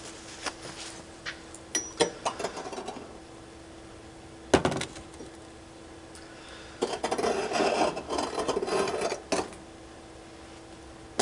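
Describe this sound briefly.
Metal tongs clinking and scraping on a ceramic board as a red-hot iron ball and a chunk of hot brick are set down.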